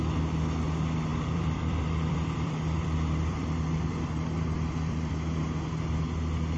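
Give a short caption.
Kubota DC-70G PRO rice combine harvester's diesel engine and threshing machinery running steadily under load while harvesting. The sound slowly fades as the machine moves away.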